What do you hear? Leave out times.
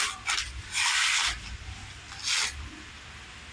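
Coconut husk being torn open on a metal husking spike: a string of sharp cracks and fibrous ripping sounds.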